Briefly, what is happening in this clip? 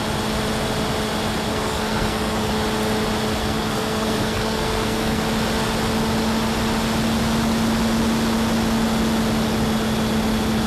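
Electric motor and propeller of a Parkzone Sport Cub RC plane in flight, humming steadily over a steady rush of wind on the onboard camera.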